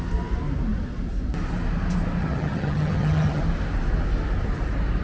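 City street traffic: motor vehicles running by with a steady low rumble, joined by a wider rush of noise about one and a half seconds in.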